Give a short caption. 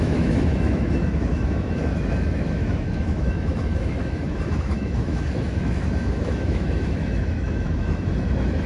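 Freight cars of a long mixed freight train rolling past close by: a steady rumble of steel wheels on rail, with clickety-clack as the wheels cross rail joints.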